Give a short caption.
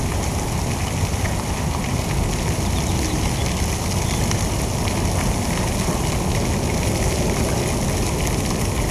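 Steady outdoor background noise.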